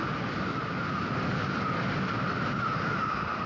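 Amtrak Northeast Regional passenger train, with a Siemens ACS-64 electric locomotive and Amfleet coaches, passing at speed: a loud rush of wheels on rail and air, with a high steady whine that sinks slightly in pitch. It fades near the end as the last car pulls away.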